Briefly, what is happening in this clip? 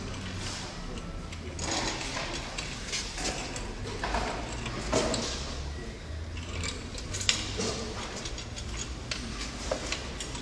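Castor wheels of a steel rear paddock stand rolling over a concrete floor as a motorcycle is moved about on it, in several short pushes, with scattered clicks and knocks and shoe scuffs.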